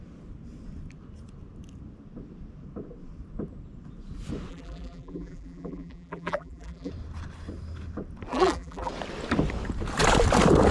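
Knocks, clicks and scraping of gear being handled aboard a fishing kayak, with a loud rasping rush near the end.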